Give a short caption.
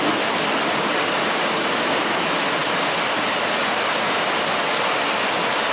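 Heavy rain falling in a downpour: a steady, even rush of water noise with no letup.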